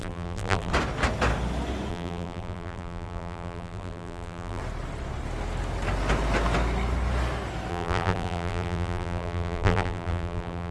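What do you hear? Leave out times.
Road traffic crossing a railway level crossing: cars and heavy lorries rumble past, their tyres knocking over the rails.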